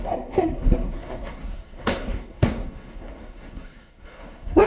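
Boxing gloves landing during sparring: a few sharp thumps, the two loudest about two seconds in and half a second apart.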